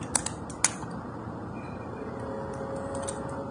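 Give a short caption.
Scattered small clicks and creaks of a First Gear die-cast toy garbage truck's side-loader arm and toy cart being worked by hand.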